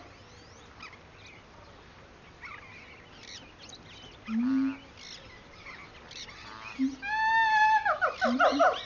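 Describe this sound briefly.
Primate calls.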